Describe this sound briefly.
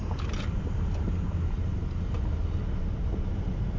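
Pickup truck (bakkie) driving along a farm road, heard from inside the cab: a steady low engine and tyre rumble.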